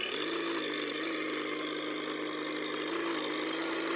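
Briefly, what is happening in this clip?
Simulated V8 engine sound from the RC truck's onboard sound unit, played through its small speaker as the Tamiya M1025 Hummer crawls through mud.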